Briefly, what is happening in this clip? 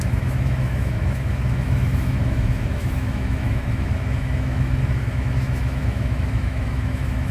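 A steady low hum that does not change, with a few faint light ticks over it.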